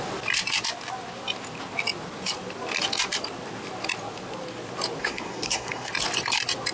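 Square-1 puzzle being turned by hand: quiet, irregular plastic clicks in small quick runs as its layers are twisted, coming thicker near the end.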